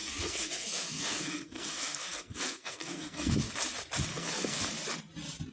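Dry fallen leaves rustling and scuffing in uneven bursts, with one louder low thump about three and a half seconds in.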